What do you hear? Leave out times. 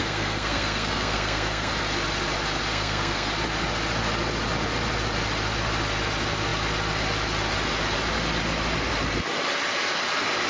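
Small river ferry's engine running with a steady low hum.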